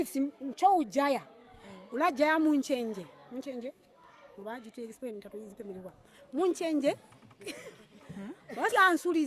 Mweezya Primary School, Sinazongwe, Zambia - Cleopatra's Chemistry...
Cleopatra of Mweezya Women’s Club gives us an impressively detailed presentation about the women’s production of organic pesticides… this will be one of the recordings, which we later take on-air at Zongwe FM in a show with DJ Mo...